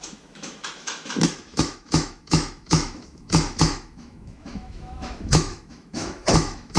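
Paintball fire around a small plywood bunker: a rapid, uneven string of sharp pops and knocks, two or three a second, pausing for about a second midway before picking up again.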